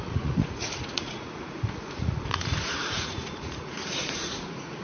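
Sheet of paper being slowly torn along a fold, in three short ripping stretches.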